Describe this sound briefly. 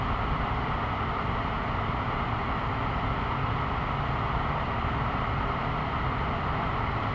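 Steady hum of passing road traffic and idling vehicles, with a few brief louder bumps.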